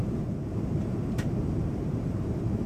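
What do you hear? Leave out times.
Airliner cabin noise: the steady rumble and rush of engines and airflow.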